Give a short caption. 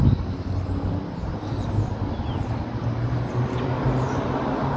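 Steady hum of road traffic, with engines running at a low tone.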